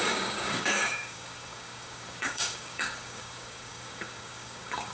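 Glassware and utensils handled on a counter: a scrape, then a loud clink about a second in, followed by a few smaller clinks as a glass mixing bowl is lifted to a metal funnel in an amber glass bottle.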